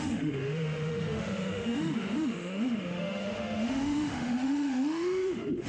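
Brushless motors and propellers of a 4S FPV racing quadcopter, heard close up from on board, whining with a pitch that keeps rising and falling as the throttle is worked through flips and dives, with wind rush over the microphone.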